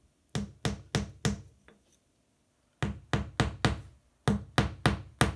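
Small hammer striking the head of a nail to drive it into the end of a wooden dowel for a tool handle. Sharp taps come in three quick runs, three or four blows a second, with short pauses between runs.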